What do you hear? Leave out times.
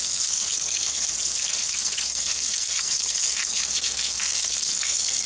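Steady rain falling: an even, dense hiss of drops that neither builds nor eases.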